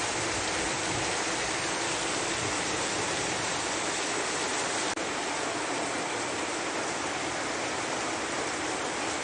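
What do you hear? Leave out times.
Heavy rain pouring steadily, a dense even hiss with no pauses.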